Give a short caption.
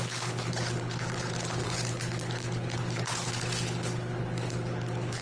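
Plastic instant-noodle packet crinkling in irregular bursts as it is squeezed, twisted and pulled at to tear it open, over a steady low hum.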